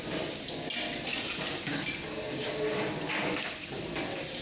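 Clinking and clattering of dishes and cutlery being handled, a few sharp strikes with the loudest about a second in.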